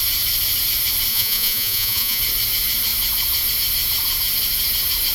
Hualong Ln., 魚池鄉五城村 - Cicadas cry and Bird calls
Birds singing, Cicadas cry, in the woods
Yuchi Township, 華龍巷43號, 26 April 2016, 07:32